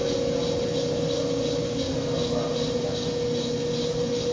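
Ransome 200P welding positioner's electric gear drive running under power: a steady motor whine over a low hum, with a faint high ticking about three times a second.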